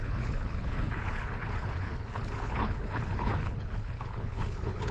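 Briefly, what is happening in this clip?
Heavy wind rumble on the microphone over the rattle and crunch of a mountain bike riding fast over rough, stony ground, with frequent small knocks and clatters.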